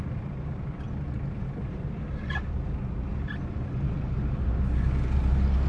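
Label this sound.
car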